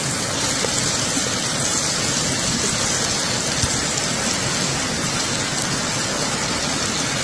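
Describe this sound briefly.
Butter and oil sizzling in a cast-iron skillet over a campfire: a steady hiss with fine crackle.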